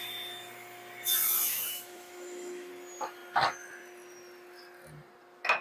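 Table saw running and ripping a narrow strip of oak, with one loud cut about a second in, then the blade winding down with a slowly falling whine. A few sharp knocks of wood pieces being handled follow near the middle and the end.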